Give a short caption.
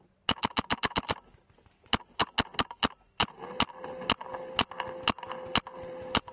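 Paintball marker firing: sharp shots, sometimes single and sometimes in quick strings.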